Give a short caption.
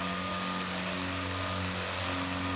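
Antique farm tractor engine working hard under load as it pulls a weight-transfer sled down a pulling track.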